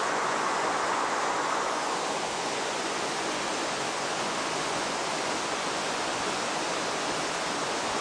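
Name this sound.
river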